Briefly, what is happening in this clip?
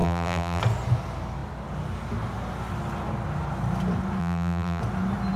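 Tracked excavator's diesel engine running steadily under load while the bucket scrapes and pushes topsoil.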